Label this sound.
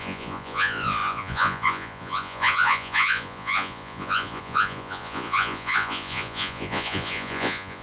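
puppy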